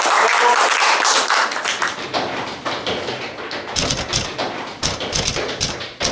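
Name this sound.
applause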